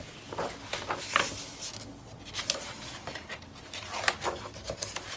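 Pages of a large hardback book being handled and turned: paper rustling and rubbing under a hand, with a scatter of short, crisp flicks.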